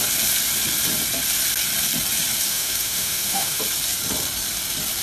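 Dry lentils and chopped onion sizzling in olive oil in a hot pan as they are sautéed, with a spatula stirring and scraping now and then.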